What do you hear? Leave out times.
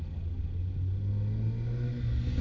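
Classic cars driving past one after another, with a steady low rumble of engines and road noise.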